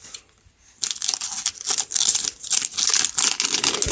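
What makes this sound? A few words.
card pack wrapper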